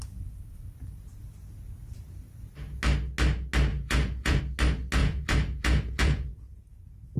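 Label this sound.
hammer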